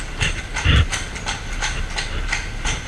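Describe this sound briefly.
Carriage horse's hooves clip-clopping steadily on a stone-paved street, with the horse-drawn carriage's wheels and body rattling over the stones.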